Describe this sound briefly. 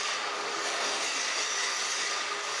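Steady background hiss with faint voices now and then.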